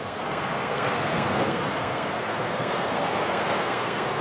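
Steady rushing roar of a landslide: earth and water pouring down the collapsing wall of an open-pit tin mine, heard through a camcorder microphone. It grows a little louder about a second in.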